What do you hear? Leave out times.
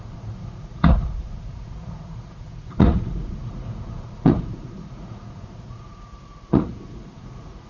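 Aerial fireworks going off at close range.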